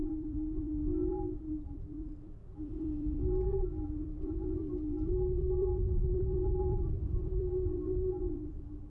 Portesham, Dorset, UK - Singinggate
Recording of wind blowing through open ends of steel tubes in farm gate. SDRLP project funded by The Heritage Lottery Fund